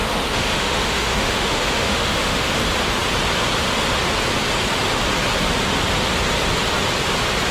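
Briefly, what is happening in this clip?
Steady rush of water falling over a small waterfall, an even hiss without a break.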